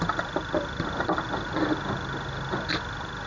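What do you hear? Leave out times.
Fingers rubbing and pressing a raw beef steak on a plate.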